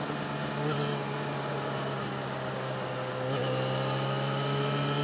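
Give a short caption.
Yamaha XJ6's inline-four engine running while riding, its pitch rising and falling several times as the revs change, with a few sudden drops.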